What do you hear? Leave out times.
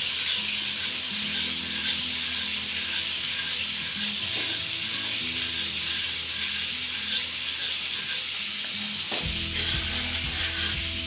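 Steady loud sizzling of food cooking in hot pans on a hob, with a metal spoon stirring sauce in a saucepan.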